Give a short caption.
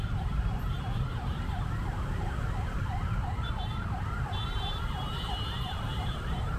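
Emergency vehicle siren wailing in a fast yelp.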